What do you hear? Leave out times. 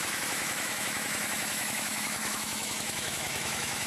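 Dong Feng single-cylinder diesel engine of a two-wheel tractor running steadily and loudly, driving a rice-tube puffing extruder.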